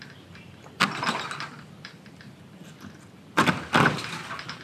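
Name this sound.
bird netting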